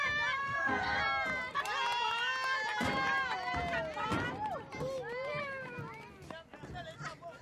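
Several people shouting and calling out loudly over one another, without clear words, easing off over the last few seconds, with a couple of sharp thumps about midway.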